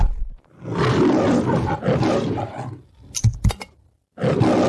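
Lion roaring in the style of the MGM film logo: a short roar, a long one, and a third beginning about two-thirds of the way in, with a few short knocks between.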